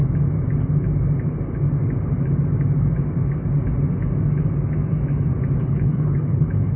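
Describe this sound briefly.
Steady low rumble of a car driving, heard from inside the cabin: engine and tyre noise.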